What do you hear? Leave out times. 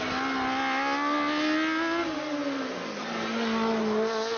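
Fiat 127 race cars' four-cylinder engines at full throttle, the revs climbing and dropping again and again with gear changes.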